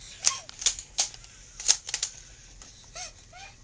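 About half a dozen light, irregular clicks and knocks from objects being handled, with a couple of faint short squeaks near the end.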